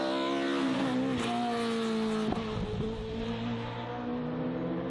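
Hillclimb race car engine at full throttle passing close by, its pitch falling as it goes past. A sharp crack comes about two and a half seconds in, after which the engine carries on a little more quietly.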